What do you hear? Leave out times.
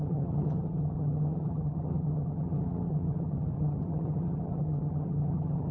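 Steady cabin noise of an Airbus A350-1000 airliner at cruise altitude: the constant rush of airflow and engine noise through the fuselage.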